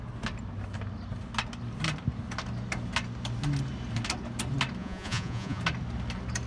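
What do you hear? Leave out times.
Irregular sharp metallic clicks and taps, a couple of dozen in all, over a steady low hum of running machinery.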